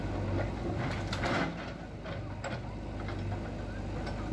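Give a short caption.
JCB 3DX backhoe loader's diesel engine running steadily while its backhoe arm pushes down a brick wall.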